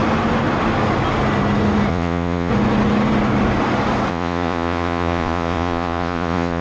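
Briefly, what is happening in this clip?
Caterpillar 769D rigid dump trucks running under load on a dirt haul road, the engine note rising and falling as they drive.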